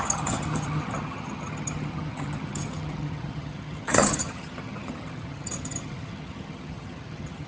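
A kitten's claws scratching and pawing at a round cardboard scratcher: a few short, scratchy rasps, the loudest about three and a half seconds in, over a faint steady low hum.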